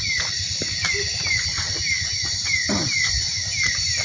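Night chorus of insects: a steady high-pitched buzz, with short falling chirps repeated two or three times a second. Faint knocks of footsteps are scattered through it.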